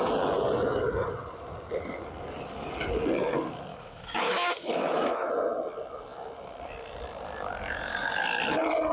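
Skateboard wheels rolling on a concrete skatepark. There is a sharp clack of the board hitting the concrete just after the start, and a louder clack about four seconds in during a frontside tail stall attempt on the bank, with rolling before and after.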